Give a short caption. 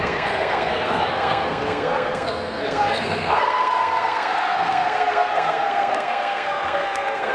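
A basketball being dribbled on a hardwood court in a large, echoing gym, under a continuous din of several voices calling out at once.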